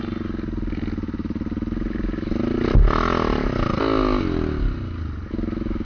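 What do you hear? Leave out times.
Yamaha WR155R's single-cylinder four-stroke engine running under throttle on a muddy trail, its revs rising and falling.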